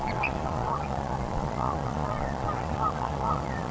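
Waterfowl on the lake calling: a run of short honking calls repeating every half second or so over steady low background noise.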